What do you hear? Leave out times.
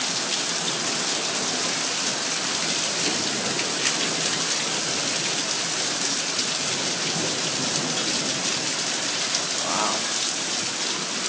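Heavy rain pouring down in a steady, even hiss, the downpour of a desert flash flood.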